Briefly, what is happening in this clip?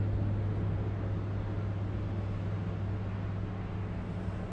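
Inside a moving Emirates Air Line cable car cabin: a steady rumble of the gondola riding along its cable.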